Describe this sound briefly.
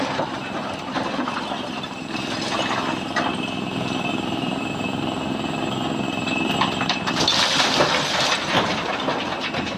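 SANY hydraulic excavator's diesel engine running steadily under load while its bucket digs through broken quarry rock.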